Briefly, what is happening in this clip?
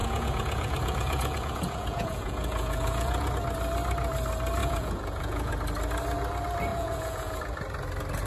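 MTZ-50 tractor's four-cylinder diesel engine running, a steady low rumble.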